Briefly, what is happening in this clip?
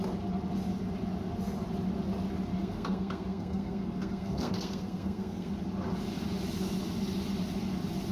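Steady drone of a commercial kitchen's gas wok range and its extraction.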